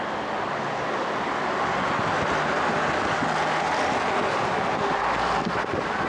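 Street traffic noise: a vehicle passing, its sound swelling louder through the middle and then easing off, with a few sharp clicks near the end.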